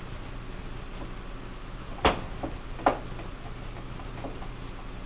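Wooden spoon stirring and breaking up raw ground pork in a stainless steel skillet over a steady frying sizzle, with two sharp knocks of the spoon against the pan less than a second apart past the middle and a few lighter taps.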